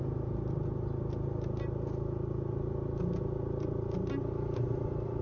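Suzuki GSX150's small single-cylinder engine running steadily as the motorcycle rides along, its note rising slightly near the end.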